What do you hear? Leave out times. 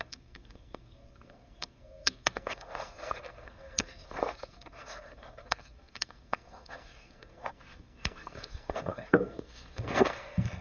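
Irregular small metal clicks and scrapes from a screwdriver working the screws out of the brass-coloured throttle-valve cover on a Honda TRX300EX carburetor.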